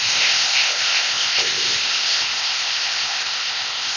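Chopped onions and ginger-garlic paste sizzling steadily in hot oil in a kadhai, stirred now and then with a spatula.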